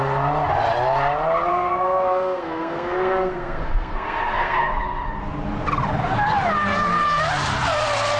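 Toyota GT86 drift car's engine revving up and down through a drift, with tyres screeching; the tyre noise grows stronger in the second half.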